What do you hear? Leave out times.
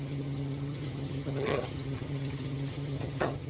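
Metal ladle stirring and scraping in a wok of chopped garlic frying in oil: a steady sizzle with many scattered clinks and scrapes of the ladle against the pan.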